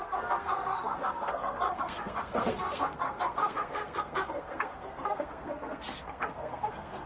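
Young gamefowl chickens clucking in a steady run of short, quick notes, with a brief flurry of wing flapping near the middle.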